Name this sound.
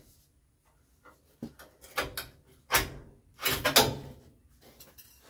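metal parts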